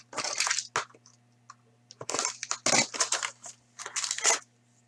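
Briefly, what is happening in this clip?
Cardboard trading-card box being torn open and its foil-wrapped card packs pulled out and ripped: repeated bursts of tearing and crinkling with a few sharp clicks. A faint steady hum runs underneath.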